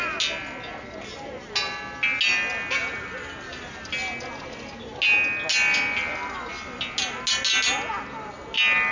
Castello, Venezia, Italie - Arsenale
Sound Installation at the Biennale Arsenale, Zoom H6